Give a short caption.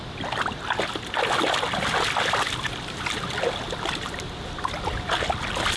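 A dog splashing about in shallow water around a large branch.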